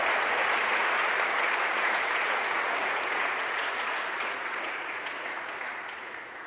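Crowd of spectators applauding, loudest at first and slowly dying away toward the end.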